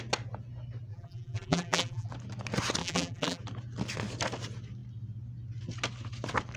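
Plastic DVD case and its paper insert being handled: scattered clicks and crinkling rustles, busiest between about one and a half and four seconds in and again about five and a half seconds in, over a steady low hum.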